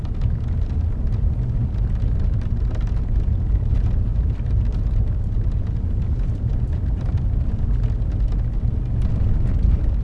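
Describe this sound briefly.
Car driving on a wet road in rain, heard from inside the cabin: a steady low rumble of tyres and engine, with faint scattered ticks of raindrops hitting the windshield.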